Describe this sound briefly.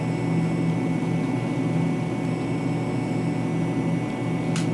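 A steady low machine hum with a faint high tone over it, like a fan or appliance running in a small room. A few faint clicks stand out here and there, as small scissors snip through the leathery shell of a ball python egg.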